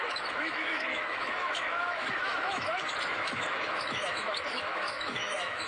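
A basketball dribbled on a hardwood court, with repeated irregular bounces, over steady arena noise and faint voices.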